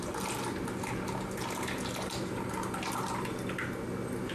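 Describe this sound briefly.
Melted butter pouring in a thin stream from one bowl into beaten eggs in another.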